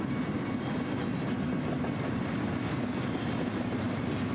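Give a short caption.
Double-stack intermodal container cars of a freight train rolling past, with a steady loud rumble and clatter of steel wheels on rail. Faint steady higher tones ride over the rumble.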